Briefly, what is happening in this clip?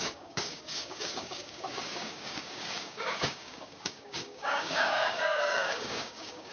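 A large flock of chickens being fattened for meat, clucking and calling.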